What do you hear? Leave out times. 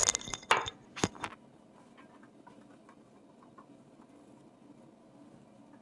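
Scattered clicks, taps and rustles of hands and a small metal tool handling a budgie's wing feathers.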